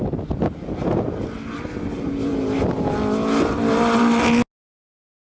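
Rally car engine at high revs on a loose dirt stage, the note climbing and getting louder over the last couple of seconds, then the sound cuts off abruptly.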